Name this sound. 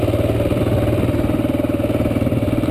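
dirt bike engine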